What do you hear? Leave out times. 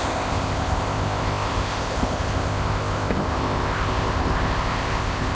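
Steady motor traffic on a busy city road.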